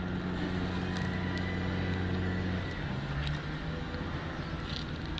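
Steady low engine-like hum over outdoor background noise, its pitch shifting about two and a half seconds in.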